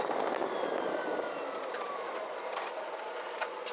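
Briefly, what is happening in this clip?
Driving noise of an electric go-kart with a Motenergy ME0709 brushless motor and belt drive.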